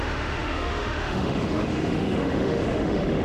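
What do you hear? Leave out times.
Loud, steady wind rush over the microphone of a camera moving at riding speed alongside road bicycles, with road noise underneath.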